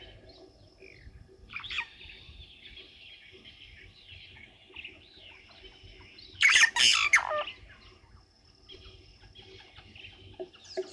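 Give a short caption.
Wild birds calling: a steady run of short chirps and twitters.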